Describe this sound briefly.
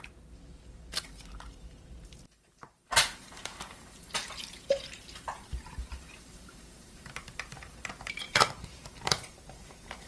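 Knocks and clicks of a plate and a plastic cup handled on a table.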